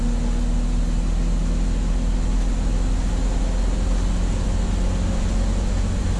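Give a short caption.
Inside the cab of a 1982 Chevrolet Blue Bird school bus cruising on the highway: the engine runs steadily under load over heavy road and wind noise. The engine note climbs slowly a few times.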